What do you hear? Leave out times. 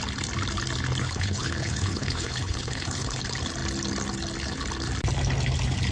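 Steady running water from the turtle pond, with a faint low hum coming and going underneath.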